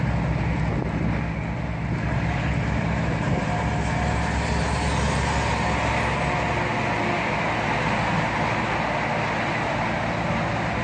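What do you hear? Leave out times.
Truck cab interior at highway speed.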